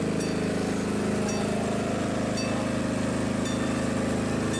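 Small engine of a miniature diesel-outline locomotive idling steadily, with a faint regular tick about once a second.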